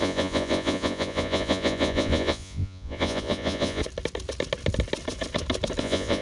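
Rapid, even tapping on a red plastic funnel seated in the neck of a plastic water bottle, knocking clogged brown sugar down through its narrow spout. The tapping pauses briefly about three seconds in.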